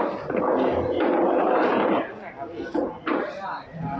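Voices of people talking close by, with a loud stretch of talk from the start to about two seconds in and a shorter burst a little after three seconds.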